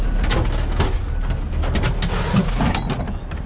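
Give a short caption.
Fire engine's diesel rumbling low while gear and the cab door click and knock as a firefighter climbs out of the crew cab.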